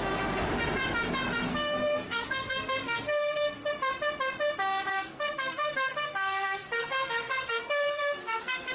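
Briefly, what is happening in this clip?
Bus telolet horns playing a fast tune of short multi-tone notes.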